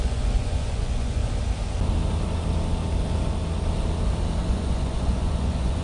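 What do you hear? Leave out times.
Kitfox light aircraft's engine and propeller droning steadily in cruise flight, heard from inside the cockpit.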